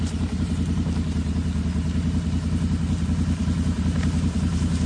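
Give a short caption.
A steady low engine drone, like a motor running at idle, even in pitch and level throughout.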